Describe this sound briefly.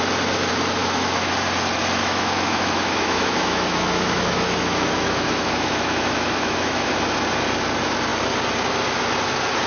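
Cummins QST30 V12 diesel engine of an 800 kW generator set running steadily at 1800 rpm under heavy load, near its full rated kW, heard inside the sound-attenuated enclosure. A steady high whine sits over the engine note.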